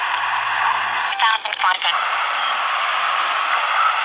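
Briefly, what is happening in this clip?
Spirit box radio static through a small speaker.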